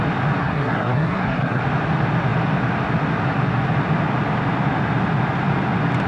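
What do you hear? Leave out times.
Steady, unchanging hum of an idling car engine.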